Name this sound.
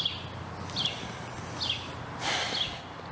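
bird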